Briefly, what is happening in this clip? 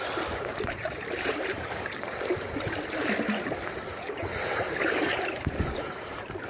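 Kenai River water running and splashing, with a few scattered short knocks.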